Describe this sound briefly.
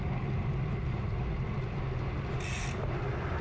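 A road bicycle rolling along, with steady tyre and wind noise on a handlebar-mounted action camera.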